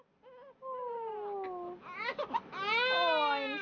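Two-week-old newborn girl crying, upset at being washed. A few short whimpers come first, then a long wail that falls in pitch about a second in, then a louder, longer cry that rises and falls in pitch near the end.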